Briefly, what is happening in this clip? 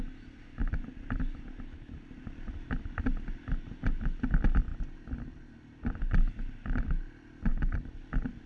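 Dirt bike engine running as the bike rides over a rough dirt trail, with frequent knocks and rattles from the bumps.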